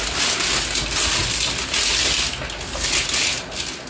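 Gloved hands kneading raw chicken drumsticks in marinade in a plastic bowl: an irregular run of crinkling and squishing sounds, loudest a little past one and a half seconds in.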